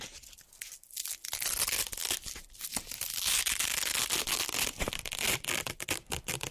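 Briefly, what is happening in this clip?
Hook-and-loop (Velcro) circles, a black loop side and a red hook side, being peeled apart and pressed together close to the microphone: crunchy, crackling rips in long stretches with a few brief pauses between.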